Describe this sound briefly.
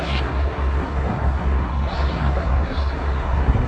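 Outdoor ambience.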